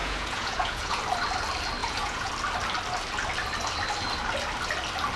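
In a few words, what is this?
water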